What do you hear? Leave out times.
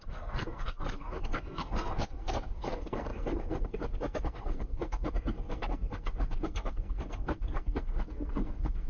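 Close-miked chewing of a mouthful of raw ginger root: a dense run of crisp, fibrous crunching clicks with wet mouth sounds.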